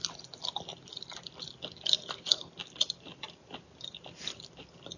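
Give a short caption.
A person chewing and biting spicy marinated shrimp close to a clip-on microphone.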